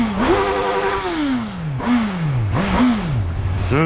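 Motorcycle engine heard from the rider's seat, revving up and falling back several times while the bike slows down: one held high note, a long drop in revs, then two short rises and falls before it settles low.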